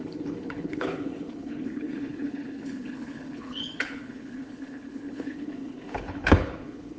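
Boiling water poured from an electric kettle into a ceramic mug, over a steady low hum. A sharp click comes around the middle, and a few knocks follow, the loudest a heavy thump late on.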